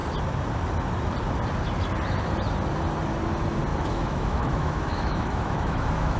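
Steady outdoor street ambience: a low rumble of traffic with a faint hiss, and a few faint high chirps around the middle and near the end.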